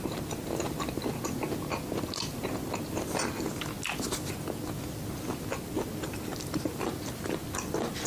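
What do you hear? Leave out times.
Close-miked chewing and biting of braised beef and pork sisig: irregular crunches and wet mouth clicks.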